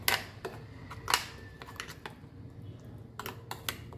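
Steel spoon scraping and clicking against a stainless steel mixer-grinder jar while stirring thick masala paste. There are a few sharp knocks and scrapes, the loudest a little under one and a half seconds in, then a run of lighter taps near the end.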